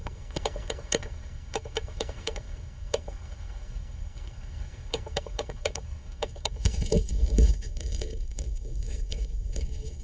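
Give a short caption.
Small objects close-miked and played as percussion in an experimental piece.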